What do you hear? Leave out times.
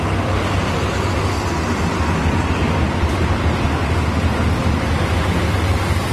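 Diesel locomotives of a cement freight train running as it crosses a stone viaduct, mixed with steady street traffic and a lorry passing below. Steady low drone, with no sharp events.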